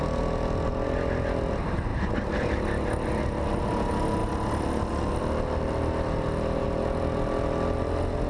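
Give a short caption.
Go-kart engine heard onboard while lapping.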